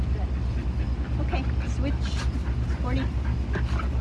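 Border collie whimpering and yipping a few times, with short high-pitched calls through the middle, over a steady low hum. The whining is that of a dog straining to hold its wait for the ball.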